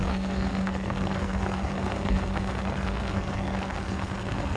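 A steady, unchanging low hum, like an idling engine or motor, over an even background hiss.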